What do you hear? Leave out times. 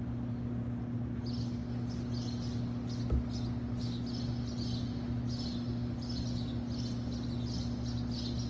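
Small birds chirping over and over above a steady low hum.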